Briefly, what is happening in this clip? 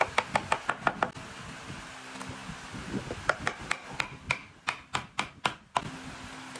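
Wooden slats being knocked down into the mortise slots of a wooden bed-frame rail with a round wooden stick.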